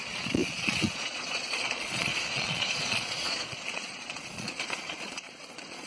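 Bicycle ridden over a wet gravel-and-mud dirt road: tyres crunching on small stones, with scattered light clicks and knocks, over a steady high hiss.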